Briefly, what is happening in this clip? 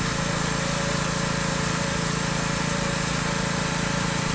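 An engine running steadily at one constant speed, a continuous drone that holds the same pitch throughout.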